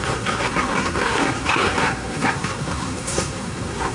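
A small paperboard cosmetics box being pried and torn open by hand: faint, irregular scratchy clicks and crinkles of card and fingernails, with a slightly louder crackle nearly two seconds in.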